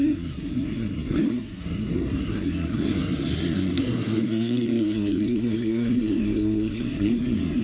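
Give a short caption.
KTM motocross bike engine, heard on board at race pace, revving hard and rising and falling in pitch as the rider works the throttle and gears. The sound dips briefly a couple of times where the throttle is shut off.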